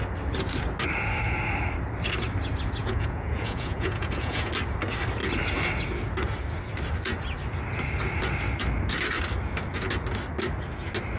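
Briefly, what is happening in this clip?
Screwdriver turning a licence-plate screw in a plastic front plate bracket: irregular clicks and taps with a few short scraping sounds, over a steady low rumble.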